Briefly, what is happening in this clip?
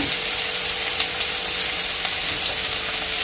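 Masala paste and chopped tomatoes sizzling steadily in hot oil in a kadai, with faint scattered crackles and pops. The masala is being fried down to cook off its raw smell.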